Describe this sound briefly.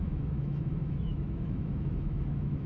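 Steady low engine drone with a few faint, short high chirps over it.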